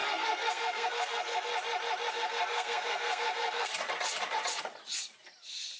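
Indirect-injection Perkins diesel engine of a Volvo 320 tractor being cranked on the starter motor: an even, fast chugging of compression strokes for about five seconds, then it stops. It is a first start after a service, with the number 1 injector line loosened to bleed air and no glow plug fitted, so the engine is slow to catch.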